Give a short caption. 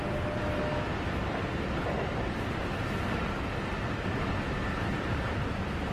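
Cabin noise of a Chiyoda Line commuter electric train running between stations: a steady rumble of wheels on rail with a faint high tone and a few light clicks.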